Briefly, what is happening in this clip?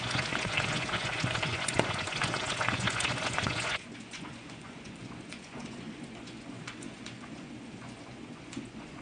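Wood fire crackling and hissing in an open stone hearth, with many small pops.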